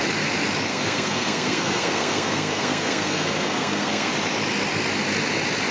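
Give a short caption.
De Havilland Canada Dash 8-300's Pratt & Whitney Canada PW123 turboprop engines running on the ground with propellers turning: a loud steady rush of propeller and turbine noise.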